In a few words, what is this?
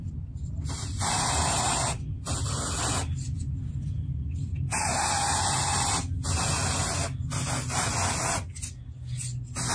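spray can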